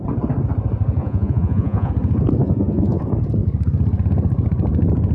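Royal Enfield Bullet 500's single-cylinder engine running at low speed as the motorcycle rides over a rough gravel road, a rapid steady beat with scattered clicks and rattles.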